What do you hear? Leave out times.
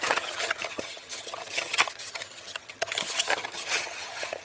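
Cardboard packaging of an AMD FX-8350 processor's retail box being handled and opened by hand: repeated scraping, tapping and rustling. A low steady hum runs underneath.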